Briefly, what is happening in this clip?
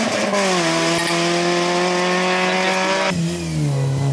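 Small hatchback rally cars passing one after another flat out, each engine revving hard, its pitch climbing through the gears and dropping as the driver lifts. The sound switches abruptly several times from one car to the next.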